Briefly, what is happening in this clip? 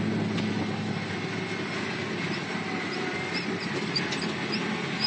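John Deere 3520 sugar cane harvester running steadily under load, a constant low engine hum with machinery noise, heard from inside the cab.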